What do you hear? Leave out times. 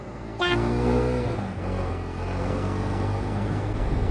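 Road traffic heard from a moving motorcycle: a steady engine hum.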